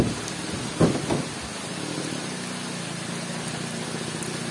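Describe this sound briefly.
Steady hiss of rain falling, broken about half a dozen times by heavy thuds as oil palm fruit bunches are heaved off carrying poles into a pickup's bed.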